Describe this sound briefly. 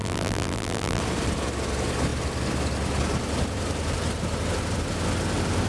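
New Standard biplane's radial engine and propeller running steadily, heard from the open cockpit with wind rush over the microphone.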